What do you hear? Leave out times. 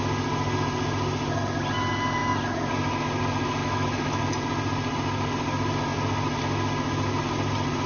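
Emco Turn 120 CNC lathe turning a metal shaft: the spindle and axis drives run with a steady hum and whine and a regular low pulsing, while the insert cuts and chips come off. The tone changes briefly a few times along the way.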